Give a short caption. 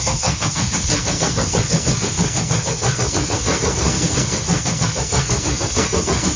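Steam locomotive running.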